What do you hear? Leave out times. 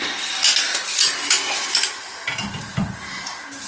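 Metal hand tool scraping and prying at a broken toilet flange set in a tile floor: a few rough scraping strokes among scattered sharp clicks and knocks.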